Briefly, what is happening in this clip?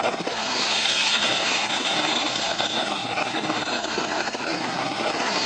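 Modified pulling tractor running flat out as it hauls the weight-transfer sled down the pulling track.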